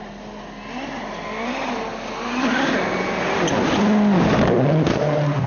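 Rally car's engine approaching, its revs rising and falling with the throttle, growing louder from about two seconds in, then passing close at full noise with a drop in pitch as it goes by.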